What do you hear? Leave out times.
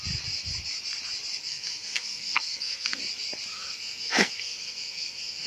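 A steady, high-pitched chorus of chirping insects, pulsing rapidly without a break.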